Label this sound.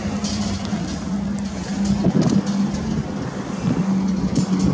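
engine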